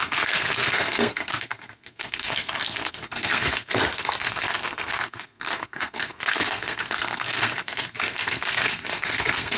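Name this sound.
packaging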